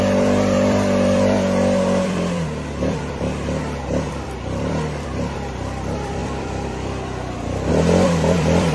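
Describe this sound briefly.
Handheld leaf blower running.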